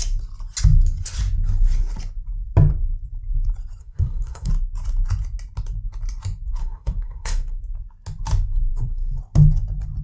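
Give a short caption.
A cardboard perfume carton being handled and opened: its flaps and inner card insert scrape, rustle and click as the insert is slid out.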